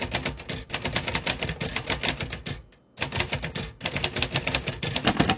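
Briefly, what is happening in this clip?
Royal manual typewriter typed on rapidly, key strikes clattering in quick runs.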